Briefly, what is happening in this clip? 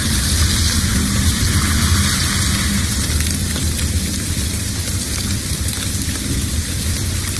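Steady rain falling: an even hiss with fine scattered drop ticks, over a low rumble.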